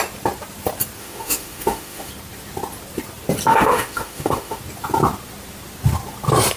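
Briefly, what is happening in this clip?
A large dog chewing and gnawing on a bone: irregular wet crunches and clicks of teeth on bone.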